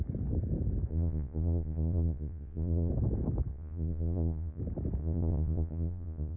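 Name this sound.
lion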